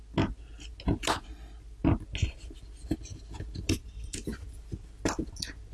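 Light, irregular clicks and scrapes of a plastic pry pick working around a smartphone's plastic camera lens cover, prying it free of the adhesive that holds it down.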